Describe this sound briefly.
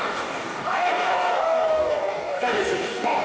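Loud shouting voices with long held yells, and a few thuds, during a sparring exchange.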